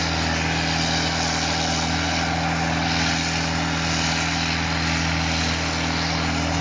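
A vehicle engine running steadily at constant speed, with a broad hiss over its low hum.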